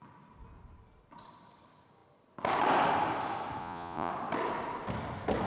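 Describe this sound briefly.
Racquetball court sounds: soft ball bounces and sneaker squeaks on the hardwood floor.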